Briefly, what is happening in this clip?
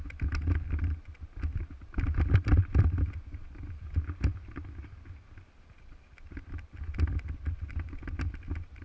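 Wind rumbling over an action camera's microphone while a mountain bike rides over a rough dirt and gravel track, with the bike and camera mount rattling throughout.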